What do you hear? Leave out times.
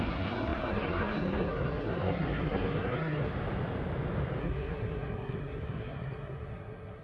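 Jet airliner passing low overhead: a loud, steady roar and rumble of its engines.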